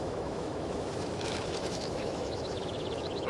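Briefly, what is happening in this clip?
Outdoor country ambience.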